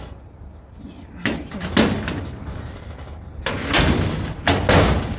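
Metal shed door being pushed and shifted, rattling and knocking several times, with the sharpest knocks about one and a half seconds in and near the end.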